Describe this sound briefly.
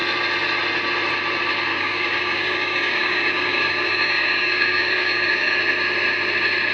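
Gauge 0 Lenz Köf model shunting locomotive running along the track: a steady mechanical whirr of its electric motor and gear drive.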